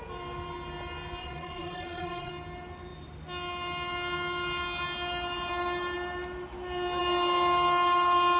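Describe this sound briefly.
Indian Railways train horn sounding in several long blasts.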